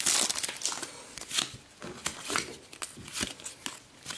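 Glossy Panini Adrenalyn XL trading cards being flicked through one by one, giving irregular light snaps and clicks as each card slides off the next. A short crinkle of the foil pack wrapper comes right at the start.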